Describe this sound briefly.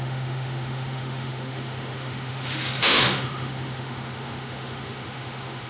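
2013 Dodge Charger Daytona's 5.7-litre Hemi V8 idling steadily through a new SLP LoudMouth cat-back exhaust.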